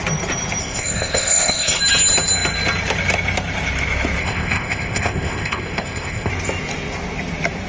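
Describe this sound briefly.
Steel spoon clinking and scraping against the inside of a steel pot as tamarind pulp is mashed and stirred, a quick irregular run of small metallic ticks.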